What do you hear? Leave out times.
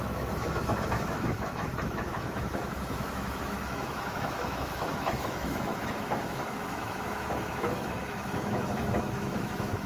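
Caterpillar E200B excavator's diesel engine running steadily while its steel tracks clank and knock irregularly as it crawls up the ramps onto a lowbed trailer.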